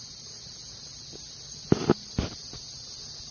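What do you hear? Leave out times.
Steady, high-pitched chorus of insects in a summer field.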